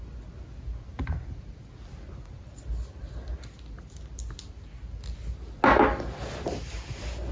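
Small handling sounds on a paper-towel-covered table: faint clicks and ticks, then a sharp knock about six seconds in followed by about two seconds of rustling and scraping.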